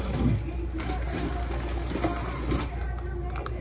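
Plastic packaging rustling and crinkling as a bagged item is picked up and handled, over a low steady hum.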